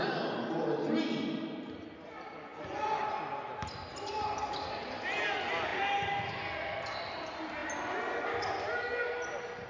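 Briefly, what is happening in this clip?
Basketball being dribbled and bounced on a hardwood gym floor, with high squeaks from sneakers and indistinct shouting from players and the bench, all echoing in the large gym.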